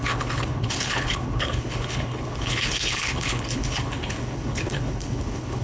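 Glass beads and silver-tone chain of a necklace clicking and rattling lightly as it is untangled by hand. The clicks are scattered, with small clusters about a second in and again around three seconds in.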